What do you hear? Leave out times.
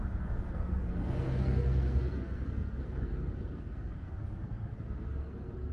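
City street traffic: a steady rumble of road noise.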